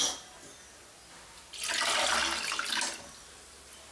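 A hand squeezing and swishing ingredients in watery liquid in a stainless steel pot: a brief splash at the start, then a longer slosh of water from about two seconds in to about three seconds in.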